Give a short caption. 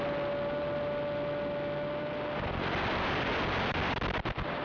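Brushless outrunner motor and two-blade slow-fly propeller of an FPV model plane whining steadily in flight, heard from on board.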